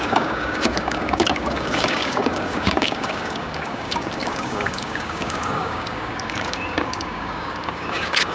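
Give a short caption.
Water lapping and sloshing around a small fishing boat, with scattered sharp clicks and knocks from handling in the boat.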